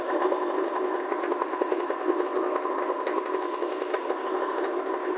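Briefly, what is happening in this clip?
Swaraj 744 FE tractor's diesel engine running steadily, its pitch hardly changing.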